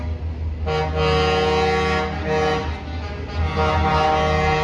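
Prime-mover air horns sounding: a short toot, then long steady blasts with a brief break in between, over the low running of the trucks' diesel engines.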